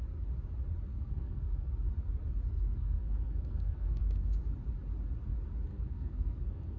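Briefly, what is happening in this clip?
Car driving: a steady low rumble of engine and tyres on the road.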